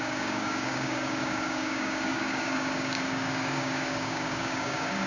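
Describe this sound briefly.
Steady hum and hiss of a running machine.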